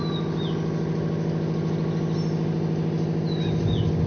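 A steady mechanical hum, as of a motor running, goes on throughout. A bird calls twice, each a short high note that hooks downward. Wind begins rumbling on the microphone near the end as the storm gusts pick up.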